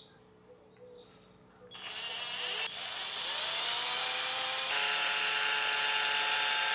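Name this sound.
electric drill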